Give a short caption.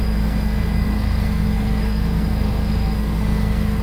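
Helicopter engine and rotor noise heard from inside the cabin: a loud, steady drone with a few thin steady whines above it, unchanging throughout.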